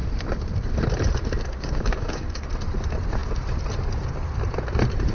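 Mountain bike rattling and clattering as it rides over a rough dirt trail, with many irregular knocks, and heavy wind rumble buffeting the bike-mounted camera's microphone.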